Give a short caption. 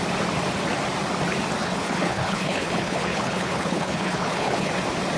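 A steady, unchanging rushing noise with a low hum in it.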